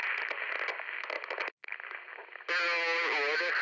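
Voice audio that sounds as if it comes over a radio: choppy, narrow-band voice chatter at first. About two-thirds of the way in, a fuller voice starts abruptly and holds long notes.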